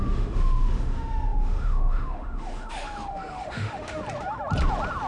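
Emergency vehicle sirens. One tone slides steadily down in pitch over the first couple of seconds, and from about two seconds in another siren yelps, rising and falling quickly about three times a second.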